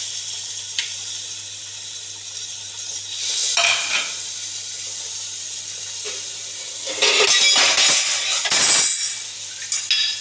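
Hot mustard oil sizzling in an aluminium pressure cooker as raw mutton pieces and marrow bones are dropped in, with louder bursts of sizzling and clatter against the pot about seven and a half and eight and a half seconds in.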